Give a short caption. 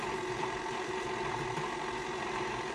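KitchenAid Classic stand mixer running steadily, its flat beater working eggs and salt into creamed sugar and shortening in the steel bowl.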